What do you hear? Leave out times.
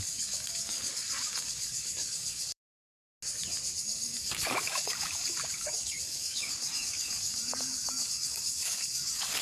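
Steady high-pitched insect chorus, with a few brief splashes and rustles from the water as a hooked fish is pulled out.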